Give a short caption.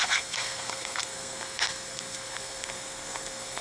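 Handling noise from a handheld camera being swung around: scattered sharp clicks and scratching in irregular clusters, over a faint steady hum.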